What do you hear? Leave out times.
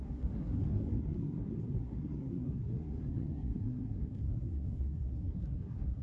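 Car driving on a wet road, heard from inside the cabin: a steady low rumble of engine and tyres.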